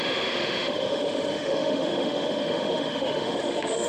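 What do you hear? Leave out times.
Outdoor ambience.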